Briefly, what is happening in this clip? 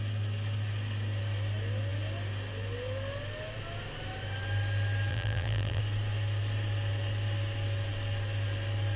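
Shelbourne side-arm flail mower cutting ditch-bank grass, driven off a New Holland tractor: a steady low drone of engine and spinning flail head.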